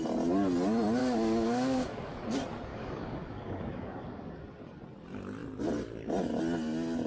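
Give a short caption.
Dirt bike engine under riding load, revving up and down over and over as the throttle is worked.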